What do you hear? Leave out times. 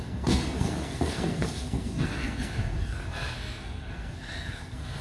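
Two grapplers rolling on foam gym mats: bodies and limbs thudding and scuffing on the mats, with several sharp thumps.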